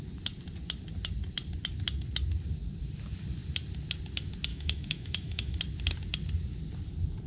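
Rapid sharp small clicks from a compact backpacking canister stove as it is worked on its gas canister, about three a second, in two runs with a pause of about a second between them. A low steady rumble lies underneath.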